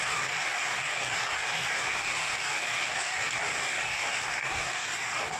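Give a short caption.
A 3D-printed centrifugal water pump, driven by a 24 V DC drill motor run on 12 V, churns and splashes water, with the motor's whine on top.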